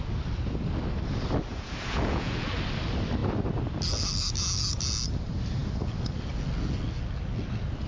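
Strong wind buffeting the microphone in a steady low rumble, with surf behind it. About halfway through come three short, high-pitched rasping bursts.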